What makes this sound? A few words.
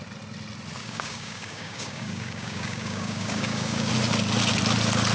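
motorcycle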